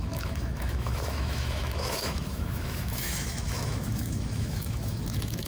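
Small dog rustling and nibbling at leaves and grass, with scattered small crunches and one louder rustle about one and a half seconds in, over a low steady rumble.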